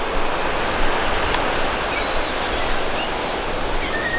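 Steady rushing noise of wind and surf on an open beach, rising and falling in gusts, with a few faint high bird chirps and a short thin whistle near the end.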